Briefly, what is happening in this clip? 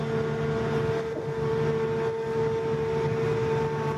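The Grand Éléphant mechanical elephant's diesel engine and hydraulic drive running as it walks: a loud, steady machine drone with a constant hum.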